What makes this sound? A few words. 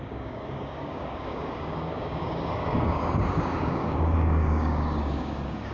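vehicle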